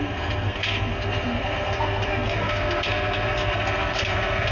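Electric motor of a homemade bench grinder with a grinding wheel, running with a steady hum under dimmer speed control and growing slightly louder as the knob is turned. A few faint ticks.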